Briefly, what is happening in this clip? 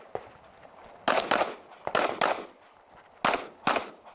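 Rapid pistol fire: a long string of shots, many in quick pairs.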